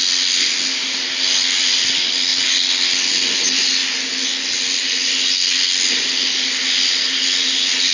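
Hawker 800-series business jet's twin turbofans at taxi power: a steady jet whine and hiss that swells and eases a few times, over a constant low hum.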